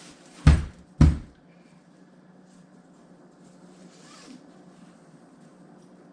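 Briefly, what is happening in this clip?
Fabric helmet storage bags rustling as a helmet is slipped into a cloth sack and handled, over a low steady hum. A few sharp knocks cut through.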